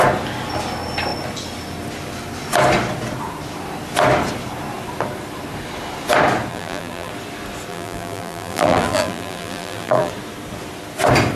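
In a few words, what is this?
knife chopping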